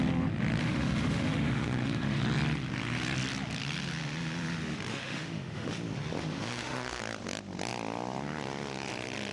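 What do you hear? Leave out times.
Racing sport quad engines revving up and down as ATVs pass one after another, their pitch rising and falling with each gear and throttle change.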